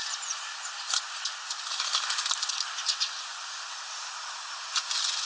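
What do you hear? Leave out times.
Great tit bathing in a shallow water dish.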